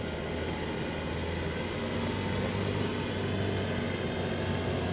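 Land Rover off-roader's engine running at low revs as it crawls over a rough forest track, a steady low hum over a hiss, growing slightly louder as it approaches.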